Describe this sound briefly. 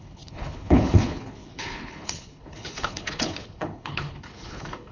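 Front panel of a Nakamichi RX-202 cassette deck being pushed and worked onto its chassis by hand.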